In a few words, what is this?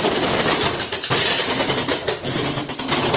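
noisemaker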